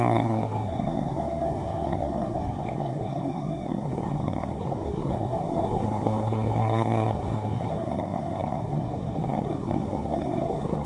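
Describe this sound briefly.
Motorcycle engine running under way with wind rush.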